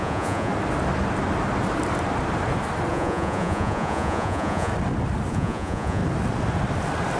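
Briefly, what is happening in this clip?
Steady road traffic noise from passing cars on a busy multi-lane road.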